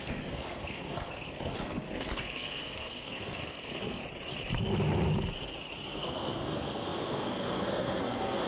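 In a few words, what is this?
blowtorch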